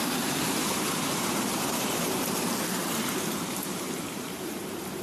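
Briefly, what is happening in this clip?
Cars passing close by on a wet city street.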